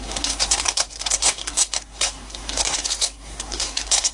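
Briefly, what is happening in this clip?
MoYu Weilong 3x3 speed cube being turned fast in a timed solve.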